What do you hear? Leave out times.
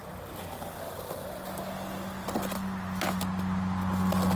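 Skateboard on rough concrete, with several sharp clacks of the board and wheels.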